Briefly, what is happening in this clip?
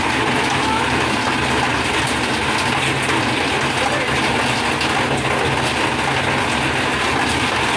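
Turon (sugared banana rolls) frying in hot oil, a steady sizzle with constant fine crackling.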